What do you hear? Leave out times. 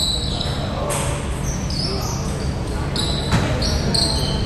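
Basketball shoes squeaking in short high chirps on a sports-hall court floor, with a basketball bouncing now and then. Voices murmur in the reverberant hall.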